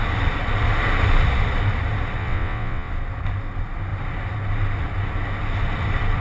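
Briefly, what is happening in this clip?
Airflow rushing over a GoPro HD Hero mounted on a ParkZone Radian RC glider in flight: steady wind noise with a heavy low rumble of air buffeting the microphone.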